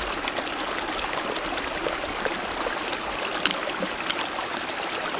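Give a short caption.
Small mountain stream running steadily over rocks, with a few sharp clicks.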